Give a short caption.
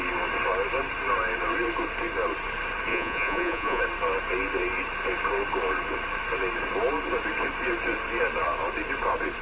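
Six-metre SSB signal on a ham receiver: steady hiss with a faint, indistinct voice in it. The voice fades in and out, a sign of QSB on a tropospheric path.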